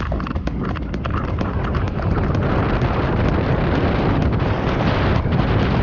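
Wind buffeting the action camera's microphone as a speedflying pilot runs down the slope under his wing into takeoff: a heavy rushing noise that grows louder about two and a half seconds in.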